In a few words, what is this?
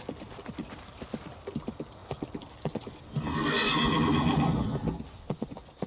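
horse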